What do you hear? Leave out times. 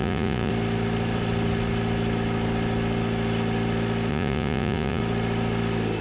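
Viking 195 Turbo liquid-cooled aircraft engine running steadily on its first start, without a propeller fitted.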